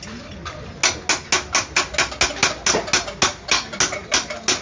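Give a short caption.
Sharp metallic clicks from the bicycle's front wheel hub and fork as it is worked on.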